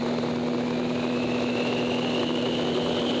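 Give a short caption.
Acroduster SA750 biplane's piston engine and propeller running steadily in flight, heard from the cockpit under a constant rush of air noise.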